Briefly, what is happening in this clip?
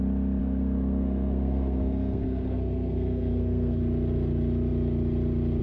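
Loud motorbike engine running steadily under way.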